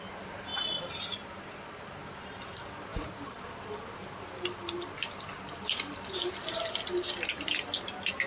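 A roti frying in hot desi ghee in a small kadhai: scattered crackles and pops, sparse at first and growing denser toward the end as the ghee bubbles around it.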